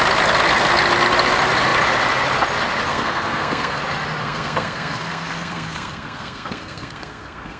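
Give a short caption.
Diesel engine of a Nanbu Jukan Railway KiHa 10 railbus working as the railcar pulls away along the track.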